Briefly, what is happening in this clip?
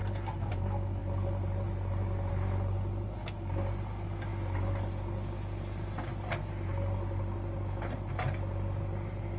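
Diesel engine of a JCB loader running steadily with a deep hum.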